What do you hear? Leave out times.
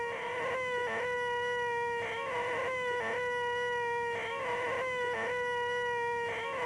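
A man's nasal, high-pitched 'eeeeeh' screech held on one steady pitch, the 'most annoying sound in the world', looped over and over with brief breaks between repeats.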